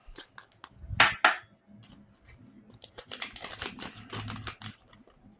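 Paper rustling and crinkling as a sheet is handled close to the microphone, with a quick run of small crackles in the second half.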